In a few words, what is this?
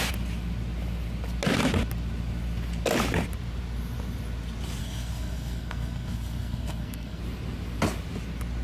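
cardboard box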